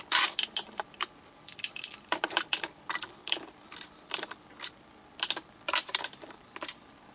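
Lipstick tubes clicking and clattering against one another and against a clear acrylic lipstick organizer as they are picked out of a drawer and slotted in, in irregular sharp taps.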